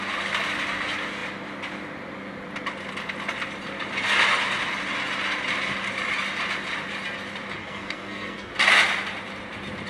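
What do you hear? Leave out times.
Scrap metal crashing and clattering as it is handled by an Atlas material handler's lifting magnet.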